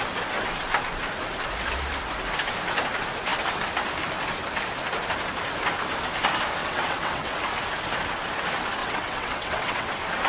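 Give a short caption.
Steady soft rain: an even patter with scattered sharper taps of single drops.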